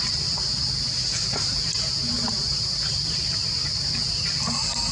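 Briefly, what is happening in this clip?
Steady high-pitched insect drone, with a few light clicks scattered through it.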